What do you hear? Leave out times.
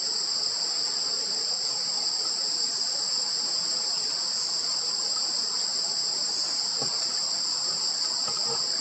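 A steady, shrill insect chorus, one unbroken high-pitched drone with a thinner, higher whine above it, not changing in level.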